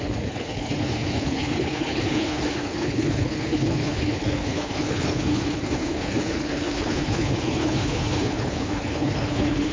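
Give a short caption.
MTR Q-Train electric multiple unit rolling past: a steady rumble of steel wheels on the track with a constant low hum.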